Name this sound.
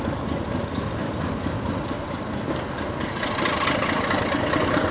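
diesel locomotive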